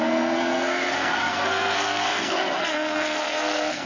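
A Ford Mustang and a Chevrolet Camaro racing past at full throttle, their engine notes climbing in pitch. About halfway through the pitch breaks off for a gear change, then climbs again, before the sound drops away sharply near the end.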